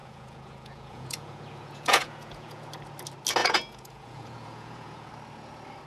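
Metal parts clinking as the drive flange is worked off the splined front axle shaft of a Land Rover hub, with two louder metallic clatters about two seconds and three and a half seconds in. A steady low hum underneath.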